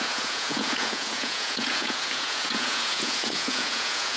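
Chicken pieces sizzling in a steel wok while being stir-fried, with a metal spatula scraping and clinking against the pan about once a second.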